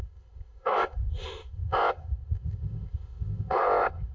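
Three short bursts of static from the Yaesu FT-2980 2-metre FM transceiver's speaker, each under half a second, a weak signal breaking the squelch, with a low rumble underneath.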